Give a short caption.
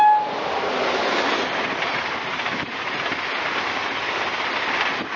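Train horn.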